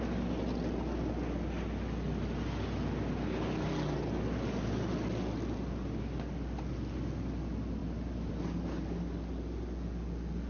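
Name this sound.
race cars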